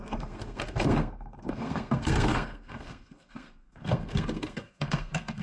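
Aviation tin snips cutting through a printed circuit board around its D-sub connector ports, giving a few sharp cracks and snaps, the loudest about two and a half seconds in. Then shorter clicks and knocks as the board is handled against its metal chassis.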